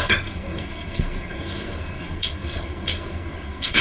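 A metal spoon clicking against a glass serving dish while scooping curry: a few sharp, separate clicks, the loudest near the end.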